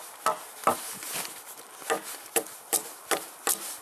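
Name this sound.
hand saw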